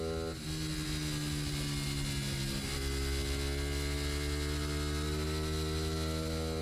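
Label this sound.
motorcycle engine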